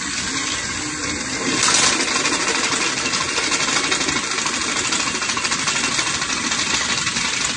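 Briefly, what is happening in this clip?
Small battery motors of toy train engines whirring with a fast rattling tick as the trains run along plastic track.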